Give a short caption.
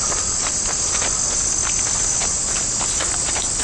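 A steady, high-pitched insect chorus, with footsteps on a leaf-strewn dirt trail.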